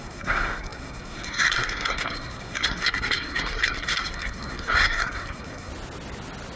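Short bursts of scraping and rattling, five or so over about five seconds with one sharp click near the middle, as a metal fishing lure with treble hooks and a freshly caught barracuda are handled and unhooked on concrete.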